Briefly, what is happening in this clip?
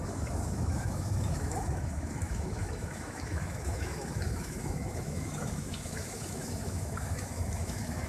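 Water jets of the Tinguely Fountain's metal kinetic sculptures spraying and splashing into the basin, a steady rushing over a low rumble.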